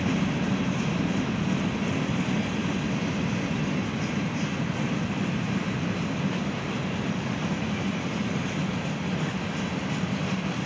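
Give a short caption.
Freight cars of a mixed freight train rolling past: a steady rumble of steel wheels on rail, with fine clicking of the wheels over the rail joints.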